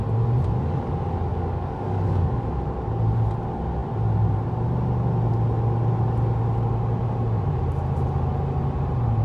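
Chevrolet Silverado 5.3-litre V8 and its stock exhaust with a 4-inch tip, heard inside the cab while cruising at about 70 mph: a steady low hum over road noise, with no drone.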